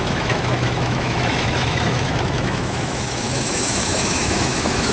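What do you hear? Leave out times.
A heavy road vehicle passes close.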